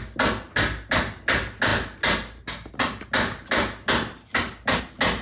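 A hammer struck in a fast, even rhythm, nearly three blows a second, each blow sharp with a short ring, stopping just before the end. It sounds like household repair work.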